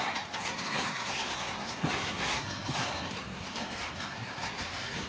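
An engine idling: a steady low rumble under a broad, even hiss.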